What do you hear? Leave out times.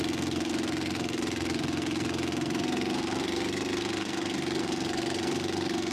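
Small fishing boat's engine running steadily at low speed.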